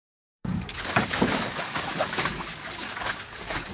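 Water splashing and sloshing in a plastic kiddie pool as a German Shepherd steps in and paws at the water, in quick irregular splashes. The sound starts abruptly about half a second in.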